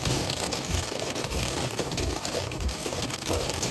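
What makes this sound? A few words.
rain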